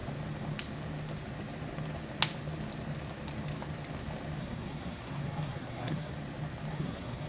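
Split logs burning in a fireplace: a steady rush of flames with several sharp crackles and pops from the wood, the loudest near the start and about two seconds in.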